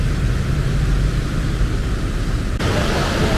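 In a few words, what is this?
ambient noise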